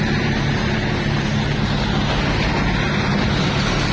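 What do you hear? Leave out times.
Komatsu D21P bulldozer's diesel engine running steadily.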